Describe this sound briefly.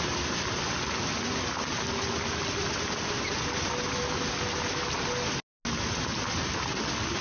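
Steady rain falling.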